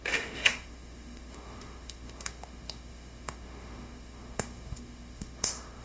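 Hard plastic Lego Technic parts clicking as pins and an axle are pushed into beams by hand: a quick cluster of sharp clicks about half a second in, then scattered single clicks, with another loud one near the end.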